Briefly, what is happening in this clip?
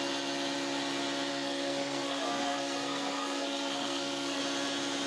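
Woodworking planer-thicknesser running with a steady machine hum and hiss, together with its dust extraction.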